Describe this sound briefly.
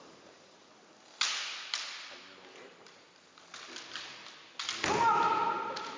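Kendo bout.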